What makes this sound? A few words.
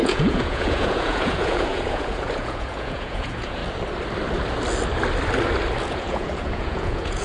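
waves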